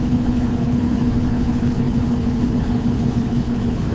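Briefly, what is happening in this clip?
Irisbus Crossway 12M bus under way, its engine running steadily with its tones slowly sinking.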